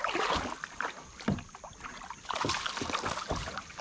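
Water splashing and small irregular knocks from a kayak while a bass is played on the line beside the boat, with the fish thrashing at the surface near the end. One sharp knock stands out about one and a half seconds in.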